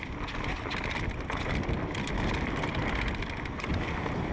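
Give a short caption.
Mountain bike descending dirt singletrack at speed: wind buffeting the microphone and the tyres and frame rattling over the trail make a loud, rough rumble.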